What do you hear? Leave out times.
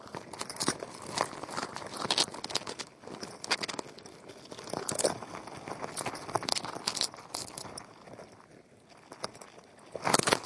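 Dense, irregular underwater clicking and crackling, heard through an action camera's waterproof housing.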